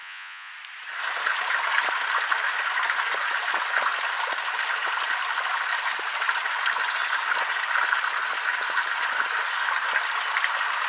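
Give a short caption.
A steady hiss with fine crackling.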